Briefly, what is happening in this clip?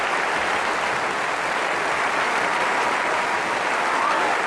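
A large audience applauding, starting sharply just after the orchestra's final note.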